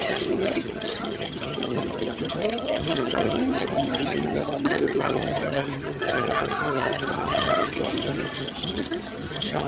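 Background chatter of several people talking at once, with no single clear voice and a few sharp clicks.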